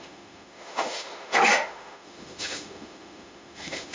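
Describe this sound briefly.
A handheld peeler scraping the skin off a raw taro root in about ten quick strokes.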